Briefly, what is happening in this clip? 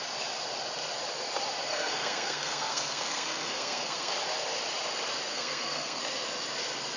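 Steady outdoor background noise.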